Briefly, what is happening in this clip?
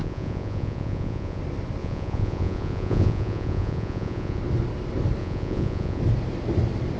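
Steady road and engine noise heard inside the cabin of a car driving on a highway.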